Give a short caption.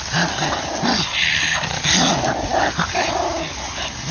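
Patterdale terrier puppies making play growls and yaps in irregular bursts as they tug at a rag toy.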